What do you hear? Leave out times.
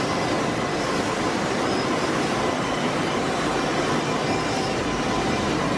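Paper-processing production machinery running steadily: a loud, constant mechanical noise with a few faint steady whining tones on top.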